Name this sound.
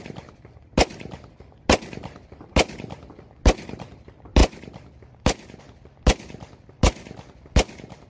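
pistol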